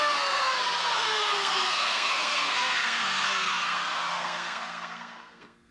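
A workshop machine's motor coasting down after being switched off: a high whine of several tones that all fall steadily in pitch and fade away over about five seconds. A few faint clicks follow near the end.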